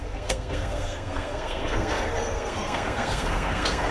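Steady, loud rumble of a train running on its rails, heard inside the passenger carriage, with two sharp clicks about half a second in and near the end.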